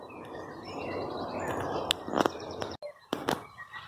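Outdoor ambience: a low rustling noise for about the first three seconds, a few sharp clicks, and faint bird chirps.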